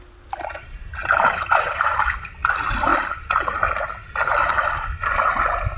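Legs wading through shallow river water, a splash and slosh with each stride, about one a second, beginning about half a second in.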